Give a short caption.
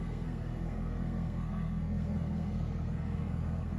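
The supercharged 6.2-litre LT4 V8 of a 2019 Chevrolet Camaro ZL1 idling, heard at its quad exhaust tips: a steady low note with no revving.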